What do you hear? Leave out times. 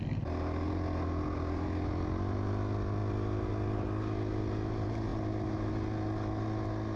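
Motorcycle engine running.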